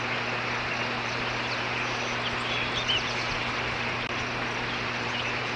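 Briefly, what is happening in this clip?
Steady outdoor background noise picked up by a nest-cam microphone: an even hiss with a constant low hum beneath it, and a few faint, brief high sounds now and then.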